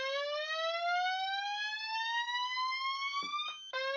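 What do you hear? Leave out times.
Fire alarm sounder going off in a whoop tone.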